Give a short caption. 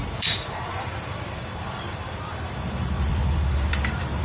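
Handling noise: a few scattered sharp clicks and taps as wires and small parts are handled inside an amplifier's metal chassis.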